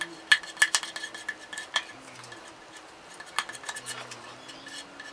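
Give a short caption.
Plastic spreader scraping paste grain filler made from joint filling compound across the bare wood of a guitar body, in repeated short strokes with small clicks as the edge catches.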